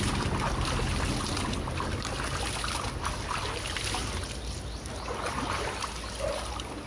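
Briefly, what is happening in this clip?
Water splashing and sloshing as a man standing waist-deep in a pool scoops handfuls over his head and body.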